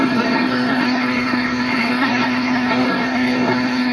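Helicopter cabin noise: a steady drone with several steady whining tones and no change in level.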